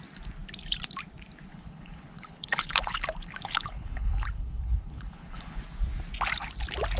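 Shallow seawater splashing and dripping in short bursts, three times, as someone moves in ankle-deep water. A low rumble comes in about halfway.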